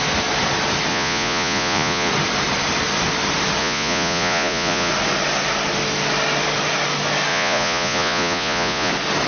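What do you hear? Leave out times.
Pressure washer spraying a water jet onto car bodywork, rinsing off snow foam.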